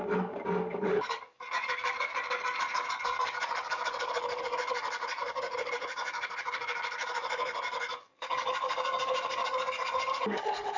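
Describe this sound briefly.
Metal hand file scraping along a wooden mandolin neck to shape it, in long runs of rapid strokes broken by short pauses.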